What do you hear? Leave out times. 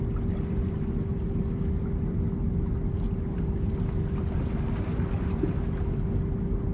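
Steady drone of a large ship's engines, a low rumble with one constant hum that never changes.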